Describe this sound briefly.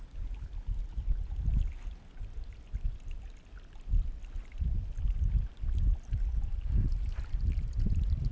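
Wind buffeting the camera microphone in uneven gusts, a low rumble that swells and fades.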